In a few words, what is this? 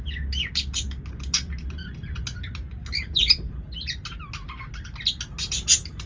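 budgie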